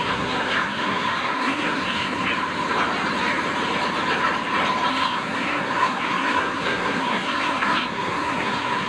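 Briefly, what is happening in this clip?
CNC plasma cutter's torch cutting through steel plate: a loud, steady hiss of the cutting arc and gas with a steady tone running through it.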